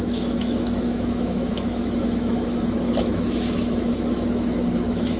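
A steady low hum runs throughout, with faint, scattered rubbing of a knitted cloth wiping a fridge door's rubber seal.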